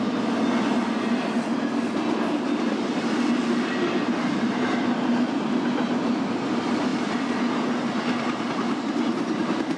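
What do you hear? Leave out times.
Double-stack intermodal freight train cars rolling past: a loud, steady rumble of steel wheels on the rails.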